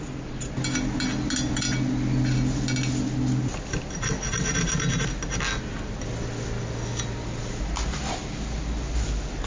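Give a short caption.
Small pressed-steel parts of a 1960s Tonka Willys Jeep toy being scraped and sanded by hand with a wooden stick and sandpaper.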